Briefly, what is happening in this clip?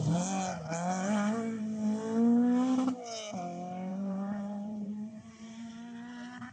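A rally car's engine revving hard.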